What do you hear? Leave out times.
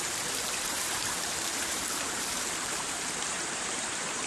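Shallow stream running over stones and boulders: a steady rush of water.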